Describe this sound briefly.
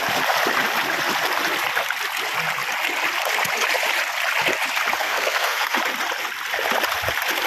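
A dense shoal of carp thrashing at the water's surface as they crowd for thrown food: continuous splashing made of many small slaps and spatters, steady throughout.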